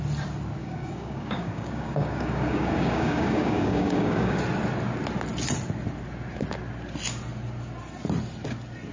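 Banana leaves rustling and crinkling as rice cakes are wrapped and tied by hand, with a few sharp light clicks and taps scattered through.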